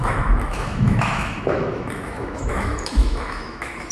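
Table tennis rally: a plastic ball struck by bats and bouncing on the table, several sharp clicks at an uneven pace.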